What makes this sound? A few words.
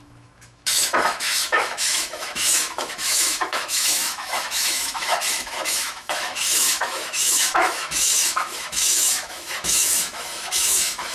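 card scraper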